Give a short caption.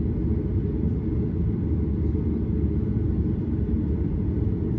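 Steady low rumble of a Ryanair Boeing 737's jet engines and airflow, heard from inside the passenger cabin.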